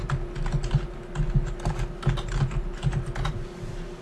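Typing on a computer keyboard: a run of faint, irregular key clicks over a steady low hum.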